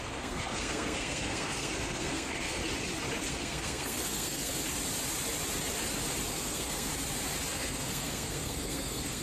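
Processed concrete rubble pouring out of a side dump trailer's tipped tub into a hopper, a steady loud rattling rumble.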